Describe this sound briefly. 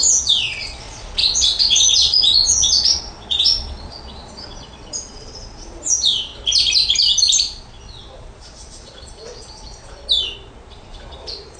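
A young caged hybrid finch singing in bright, twittering phrases that come in about ten separate bursts.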